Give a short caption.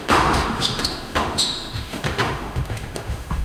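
Squash rally.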